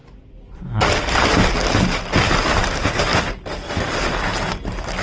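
A compostable brown paper mailer and a clear plastic bag crinkling and crackling as a plastic-wrapped cap is pulled out of them by hand, starting about a second in.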